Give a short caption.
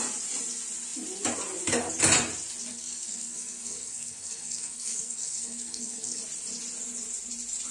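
Pieces of raw mango sizzling in oil in a steel kadhai, with a steady hiss.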